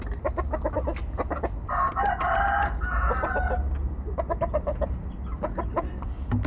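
A rooster crows once, a call of about two seconds starting a little over one and a half seconds in, with short chicken clucks before and after it.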